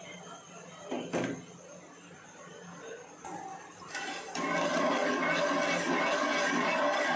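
A steel ladle stirring sugar and water in a nonstick saucepan to dissolve the sugar: a dense gritty scraping and clinking against the pan that starts about four seconds in. A single knock comes a little over a second in.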